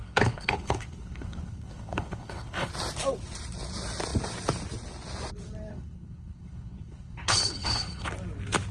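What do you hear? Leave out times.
Footsteps and scuffing on a dry dirt trail with leaf litter during a disc golf run-up and throw.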